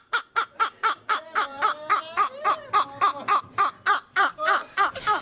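Two men laughing hard together: a rapid, even run of ha-ha bursts, about four a second, their voices overlapping, with a breathy gasp near the end.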